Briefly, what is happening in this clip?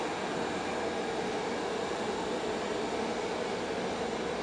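Roborock S8 Pro Ultra robot vacuum-mop starting up as it leaves its dock after washing its mop pad.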